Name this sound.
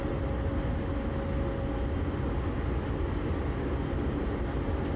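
electric train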